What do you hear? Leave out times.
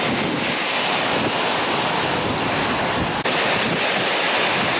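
Hurricane-force wind with wind-driven rain in Hurricane Harvey's eyewall: a loud, steady rush that swells and dips with the gusts, with wind buffeting the microphone.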